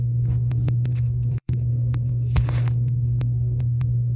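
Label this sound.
hum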